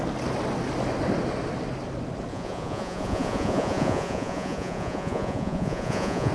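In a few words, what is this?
boat engine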